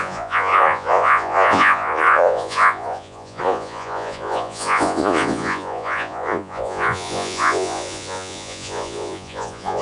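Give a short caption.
Dogs yapping, barking and whimpering over and over.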